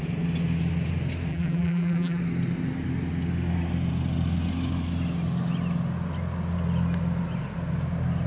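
A steady low engine or motor hum runs throughout.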